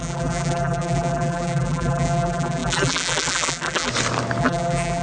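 Shredded mozzarella being scattered by hand onto bread topped with meatballs: a brief rustle of soft crackles about two and a half seconds in, lasting about a second. Under it, a steady low hum with a faint high tone.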